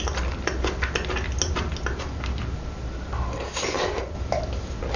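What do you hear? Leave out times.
A metal spoon clinking and scraping against a glass bowl as spicy-sauced noodles are stirred and scooped, with wet chewing between the strokes. A few sharper knocks stand out among the clinks.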